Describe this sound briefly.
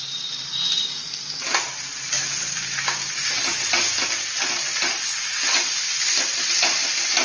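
Boiled potatoes frying and being stirred in hot oil with a steel slotted spoon in a metal pan: a steady sizzle with the spoon scraping and tapping against the pan.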